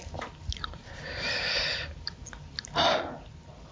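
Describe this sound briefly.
Close-miked mouth sounds of a person eating soft flat rice noodles in thick sauce: constant wet, smacking chews and clicks.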